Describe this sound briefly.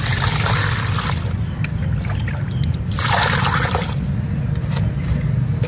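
Water poured from a plastic bucket into a steel bowl of cut goat intestine pieces, in two pours.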